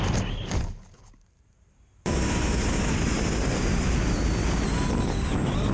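Wind rushing over an onboard camera microphone on a small electric RC plane in flight, its brushless motor and three-blade propeller running. About a second and a half in the sound drops almost to silence, then cuts back in suddenly and runs on steadily.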